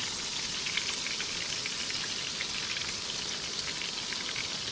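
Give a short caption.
Catfish fillets frying in hot oil in a skillet.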